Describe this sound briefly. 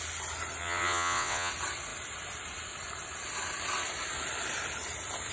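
A stream of water from a hose pouring and splashing into a planter pot already full of water and stones, a steady gushing noise as the pot is topped up.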